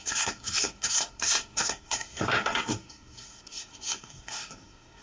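A deck of tarot cards being shuffled by hand: a quick run of crisp card snaps for about three seconds, then a few soft card sounds as cards are drawn.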